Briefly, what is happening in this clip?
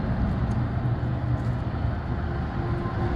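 Steady low rumble of an idling vehicle engine.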